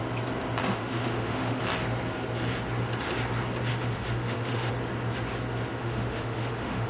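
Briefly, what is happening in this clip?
Soft rustling and scratching of plush toys and bedding being handled, with many short scratchy scrapes and small clicks, over a steady low hum.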